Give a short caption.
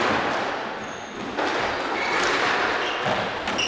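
A squash rally.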